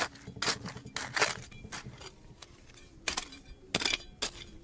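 A metal hand tool striking rock: irregular sharp knocks and clinks, about two a second, some with a brief high ring.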